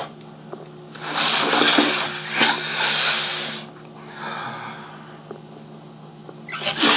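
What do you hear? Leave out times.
A small child making breathy blowing and hissing sounds with her mouth, in several short bursts.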